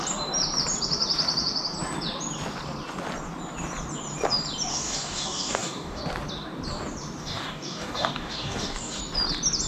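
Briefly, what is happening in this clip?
Several woodland birds singing and calling over each other.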